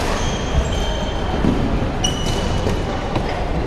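Sneakers squeaking on a hardwood gym floor several times, short high squeals, mixed with sharp racket hits on a shuttle or ball, the loudest hits near the end.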